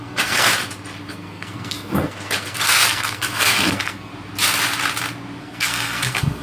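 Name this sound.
Lego bricks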